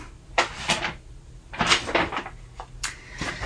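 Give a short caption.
Sheets of paper rustling and being shuffled in the hands, in several short bursts.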